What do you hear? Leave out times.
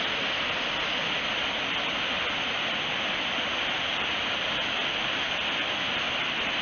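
Floodwater after heavy rain rushing over a lake spillway and through rocky white-water rapids below, a steady, loud rush of water.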